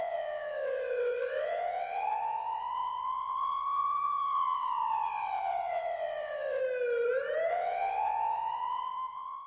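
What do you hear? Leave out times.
A warning siren wailing.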